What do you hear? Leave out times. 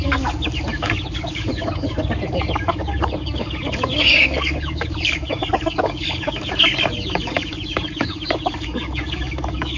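A flock of chickens feeding: hens and roosters clucking while many chicks keep up a dense, continuous peeping.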